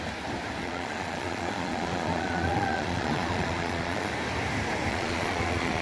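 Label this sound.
ocean waves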